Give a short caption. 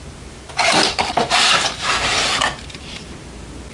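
A cardboard parcel being opened.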